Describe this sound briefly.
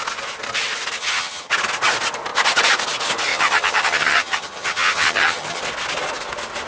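Repeated hand rubbing strokes on a used 14-inch steel wheel rim, irregular scrubbing passes.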